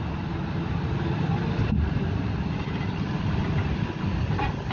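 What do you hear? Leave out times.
John Deere tractor's diesel engine running steadily as it works a mounted reversible plough.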